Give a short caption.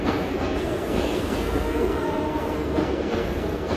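Express train's passenger coaches running through a station at speed: a steady rumble of steel wheels on rail, with repeated clicks as the wheels pass over rail joints.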